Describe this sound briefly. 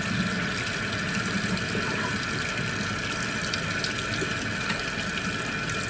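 Water running steadily from a kitchen tap into a metal pot of ramen noodles.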